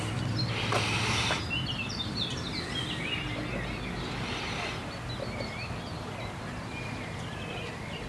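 Outdoor ambience of small birds chirping and calling over a faint, steady low background noise, with a brief rustle about a second in.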